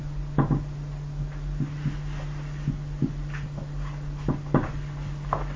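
Marker pen writing on a whiteboard: short, scattered scratches and taps as the letters are stroked on, over a steady low hum.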